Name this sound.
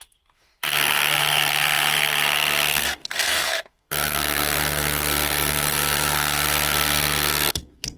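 drill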